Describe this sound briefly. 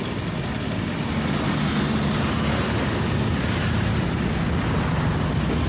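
Steady engine hum with road and wind noise from a vehicle on the move, with traffic passing close by.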